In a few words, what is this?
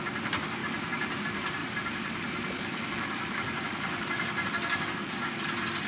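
tractor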